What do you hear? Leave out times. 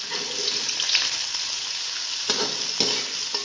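Sliced onions sizzling in hot ghee in a metal pot as they brown, with a slotted metal spoon scraping and stirring them in repeated strokes against the pan.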